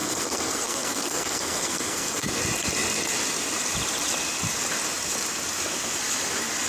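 Steady high hiss of outdoor background noise, with a few soft footsteps on the stone paving.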